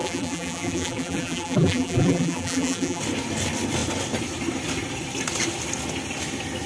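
Water running steadily from an outdoor tap into a bucket, with a sharp knock about one and a half seconds in followed by brief rustling of palm fronds being handled.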